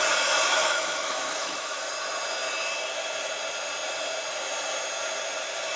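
Craft heat tool blowing steadily, a hiss of air over a motor whine, drying wet watercolour paint on card.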